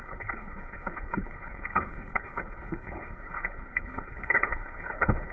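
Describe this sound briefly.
Egg frying in hot oil in a small frying pan: steady sizzling with many irregular crackles and pops, and a metal spatula scraping against the pan as it is worked under the egg.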